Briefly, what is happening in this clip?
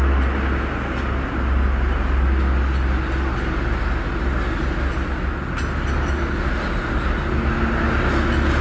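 Steady, loud machine-like rumble with hiss and a deep underlying hum, with a few faint light clicks.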